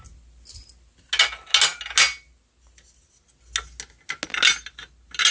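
Sharp plastic-and-metal clacks from a fire alarm pull station being handled, a cluster of them about one and a half seconds in and a few more near the end.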